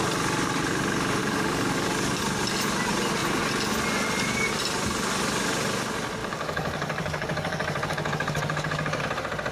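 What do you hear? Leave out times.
Ride-on miniature railway locomotive running along the track, its small engine running steadily with a rapid rattle.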